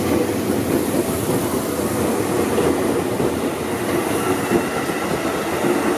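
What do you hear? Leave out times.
Yellow Seibu Railway electric commuter train running close past.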